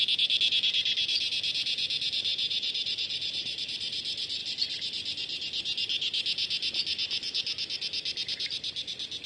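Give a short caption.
Loud insect chorus.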